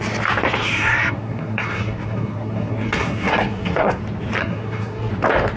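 Paper sketchbook pages being handled and flipped: a rustle about half a second in, then several short sharp paper snaps and flicks, the loudest near the end, over a steady low hum.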